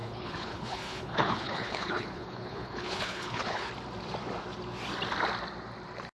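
Small river waves lapping and washing against a wooden beam and stones at the water's edge, in soft swishes every second or so over a low steady hum. The sound drops out suddenly for a moment about six seconds in.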